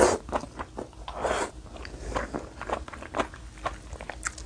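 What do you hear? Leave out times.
Close-miked eating sounds.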